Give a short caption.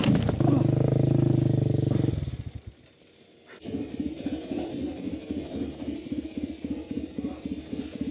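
Off-road motorcycle engine running under the rider on a dirt trail.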